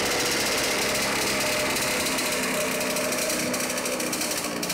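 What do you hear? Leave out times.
KTM 65 two-stroke single-cylinder dirt bike engine running loudly, close to the microphone, its top end freshly rebuilt with a new reed cage.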